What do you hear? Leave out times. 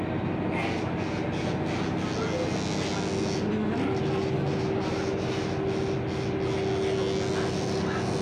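Corded electric hair clipper fitted with a number 6 guard comb, running with a steady hum while cutting the top of the hair.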